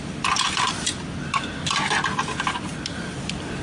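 Hard plastic parts of a Transformers Premier Edition Voyager Optimus Prime figure clicking and clattering as they are moved by hand: a quick cluster of small clicks in the first two seconds, then a few single ticks.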